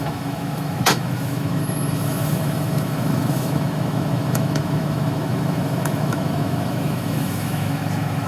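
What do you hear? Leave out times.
Steady low hum of a London black cab's engine and cabin.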